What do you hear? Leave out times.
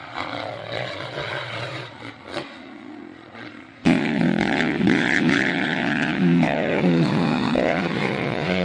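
Motocross dirt bike engines revving up and down, the pitch rising and falling again and again as they ride the track.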